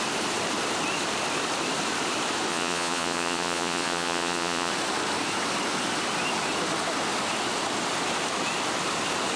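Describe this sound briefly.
A river swollen by fresh rain, its water rushing in a steady, loud roar of whitewater.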